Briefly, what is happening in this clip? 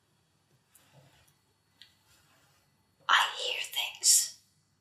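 A person whispering in short breathy bursts.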